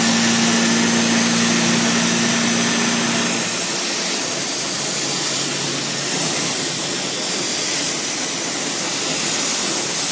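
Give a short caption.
Laser cutting machine cutting a sheet-metal grill: a steady hiss from the cutting head.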